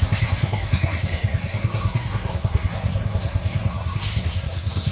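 A small engine idling nearby: a steady low throb that pulses about nine times a second.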